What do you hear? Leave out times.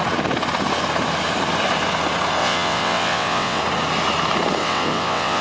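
Eurocopter AS332 Super Puma helicopter running on the ground, its main rotor turning without lifting off. A steady, unbroken rotor and turbine noise with a faint high whine.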